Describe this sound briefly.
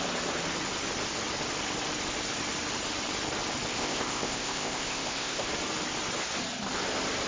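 Nitro-fuelled front-engine dragster engine running at a static fire-up, so loud that the recording is a dense, distorted wall of noise; its pitch shifts in steps a few times.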